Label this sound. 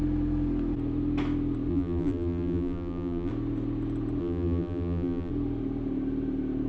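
motorcycle exhaust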